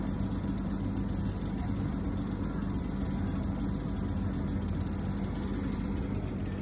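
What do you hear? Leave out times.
Steady low machine hum of convenience-store refrigeration equipment: the frozen-drink dispenser and the glass-door drink coolers.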